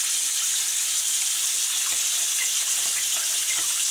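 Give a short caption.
A few light clicks.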